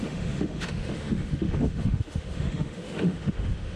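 Wind buffeting the microphone on a boat on open water, an uneven low rumble with scattered small knocks and a thin steady hum.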